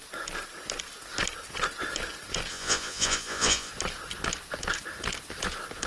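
Footsteps crunching through dry leaf litter on a trail, irregular crunches and snaps about two or three a second, fairly quiet.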